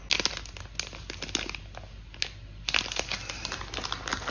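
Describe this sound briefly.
A small white printed packet crinkling as it is handled in the hand, in two spells of dense crackling.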